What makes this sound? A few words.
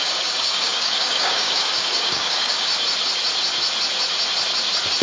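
cicada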